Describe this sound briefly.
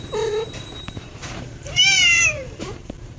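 Domestic cats calling during mating.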